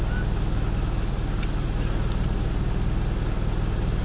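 A vehicle engine running steadily, heard as a low, even hum.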